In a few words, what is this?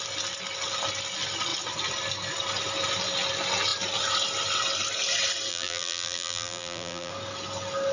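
liquid pouring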